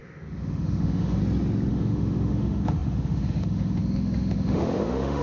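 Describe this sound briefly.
Quad ATV engines at full throttle in a dirt drag race.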